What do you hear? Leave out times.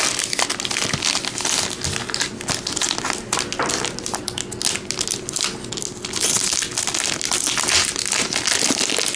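Plastic shrink wrap and packaging crinkling and tearing as sealed trading-card boxes and packs are unwrapped by hand.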